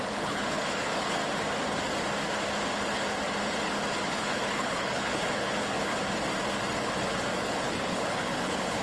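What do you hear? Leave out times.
A Willibald EP 5500 mobile shredder with a 520-horsepower engine, running steadily under load as it grinds a heap of branches into wood chips.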